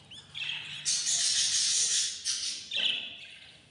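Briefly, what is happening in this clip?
Budgerigars chirping in irregular bursts of high-pitched calls, with short lulls between.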